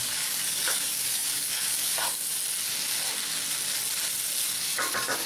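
Pasta frying in a nonstick pan while being stirred: a steady sizzling hiss with a few short scrapes of the spoon against the pan.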